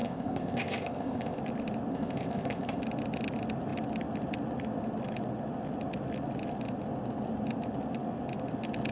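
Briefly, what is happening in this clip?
Steady road and engine noise heard from inside a moving car, with frequent light rattling clicks from the camera as the car runs over a rough road.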